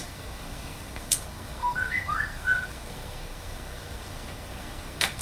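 A brief whistled phrase about one and a half seconds in: five short notes that jump up and down in pitch. Around it, a few sharp clicks of a small hand tool working on a sculpted figure.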